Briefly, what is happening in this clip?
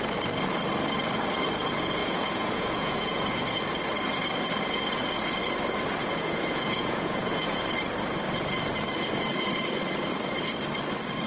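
Navy Dauphin helicopter with a ducted tail rotor, flying in and hovering close by: a steady high turbine whine over the rushing chop of the rotor.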